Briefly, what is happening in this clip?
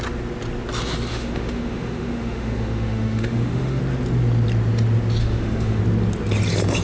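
A person eating soup with a spoon: chewing, with scattered clicks of the spoon against the bowl, over a steady low room hum.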